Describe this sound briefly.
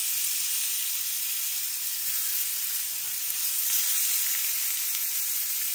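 Lamb chops searing in a hot cast-iron grill pan: a steady, high sizzle. A few clacks of metal tongs against the pan as the chops are turned.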